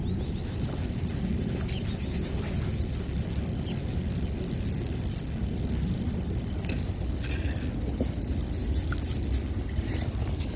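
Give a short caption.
A Shimano Vanquish spinning reel is cranked steadily as a fish is played in, over a low outdoor rumble.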